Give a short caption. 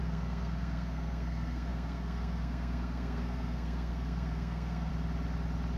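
ULPower UL520iS six-cylinder aircraft engine and propeller running steadily at about 1,200 rpm on a ground run, heard from the cockpit.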